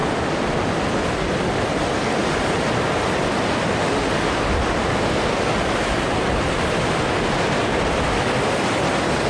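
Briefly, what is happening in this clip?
Wind and rough surf making a steady rushing noise.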